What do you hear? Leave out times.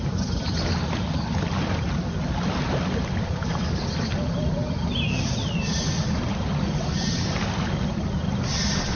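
Dabbling ducks feeding at the water's surface among reeds, with small splashes of water at intervals over a steady low wind rumble.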